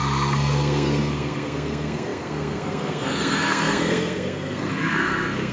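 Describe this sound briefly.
A motor vehicle's engine running close by with a low hum.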